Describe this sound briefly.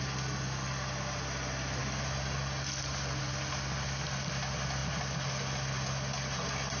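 CAT 307E mini excavator's diesel engine running steadily under load while it digs. A few clunks and scrapes of stones against the steel bucket come through.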